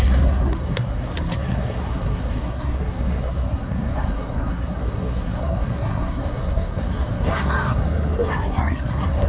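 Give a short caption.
Harley-Davidson Low Rider's V-twin engine idling with a steady low rumble.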